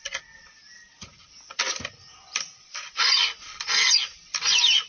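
Round file rasping across the cutters of a chainsaw chain during hand sharpening: three strong strokes in the second half, about 0.7 s apart, after a few light clicks of the file against the chain.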